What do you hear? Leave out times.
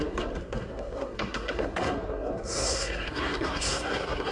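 RC rock crawler clambering over boulders: tyres and chassis scraping and rubbing on the rock.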